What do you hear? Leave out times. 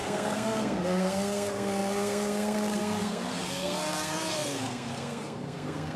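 Several demolition derby car engines revving up and down at once, their pitches overlapping.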